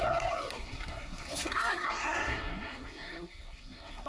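Chickens calling in short rising-and-falling squawks, one near the start and a longer one about two seconds in, over indistinct chatter.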